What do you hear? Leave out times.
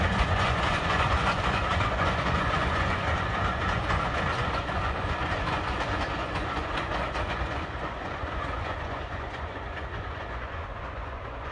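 Steam-hauled passenger train passing.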